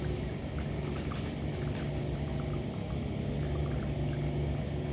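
Cats eating wet food: small, irregular clicks and smacks of chewing and licking, over a steady low hum.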